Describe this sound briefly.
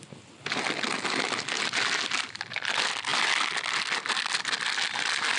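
Close, continuous crackling of a small twig fire burning under a mess tin lid.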